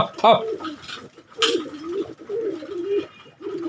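A man calls 'aa, aa' twice to his pigeons, then a domestic pigeon coos: a low, wavering call lasting about two seconds.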